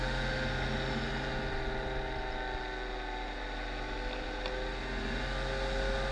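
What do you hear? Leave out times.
Paramotor engine and propeller running steadily in flight, a continuous buzzing drone whose pitch rises and falls a little, with a low rumble underneath.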